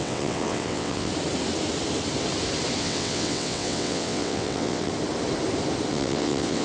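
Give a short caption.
Ocean surf washing and breaking, a steady rushing noise.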